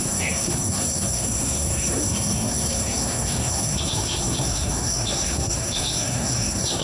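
Insects chirring in a steady, high-pitched drone, with a few short chirps scattered through it, over quiet outdoor ambience.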